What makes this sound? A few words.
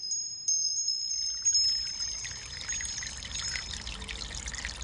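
running water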